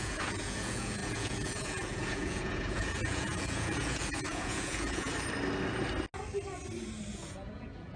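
Aerosol can of F1 Aeros matte black spray paint hissing steadily as paint is sprayed, with a brief break about two and a half seconds in. The hiss cuts off suddenly about six seconds in.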